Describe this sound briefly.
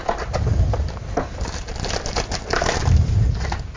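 Plastic shrink wrap being torn and crinkled off a sealed trading-card box, with faint scattered clicks and rustles as the cardboard box is opened and its foil card packs are handled.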